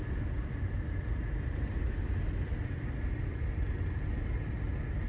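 Steady low road and engine rumble inside a car's cabin while cruising on a highway, with a faint steady high whine over it.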